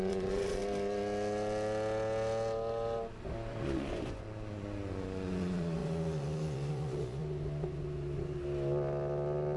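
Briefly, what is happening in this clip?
BMW E46 M3's S54 straight-six heard from inside the cabin on track, its pitch climbing under acceleration and falling off several times as the driver lifts, brakes and changes gear for corners, with brief dips in loudness at the lifts.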